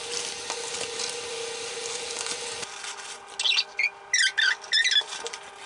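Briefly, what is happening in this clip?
Paper burger wrapper rustling and crinkling as it is handled and unwrapped.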